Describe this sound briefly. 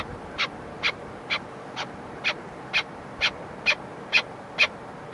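Chukar partridge calling.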